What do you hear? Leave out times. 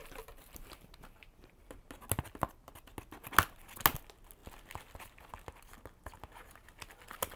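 Packaging wrapping being crinkled and torn open by hand, with irregular sharp crackles over a continuous rustle.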